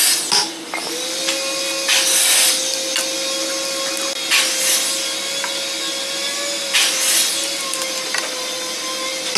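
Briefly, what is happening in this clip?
Workshop sounds: a steady machine hum throughout.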